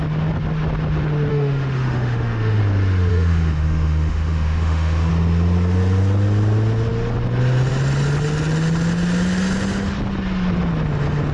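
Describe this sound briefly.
Nissan Note Nismo S's 1.6-litre four-cylinder through its stock stainless exhaust while driving.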